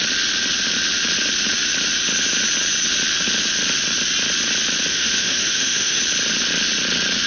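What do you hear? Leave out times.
Paramotor trike's engine and caged propeller running steadily in cruising flight, an even drone with no change in pitch.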